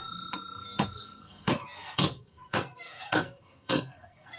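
Six sharp hammer knocks at an even pace, about two a second, starting about a second in.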